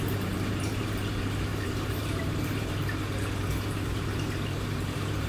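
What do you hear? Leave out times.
Aquarium water trickling and dripping steadily, with scattered small drips over a constant low electrical hum.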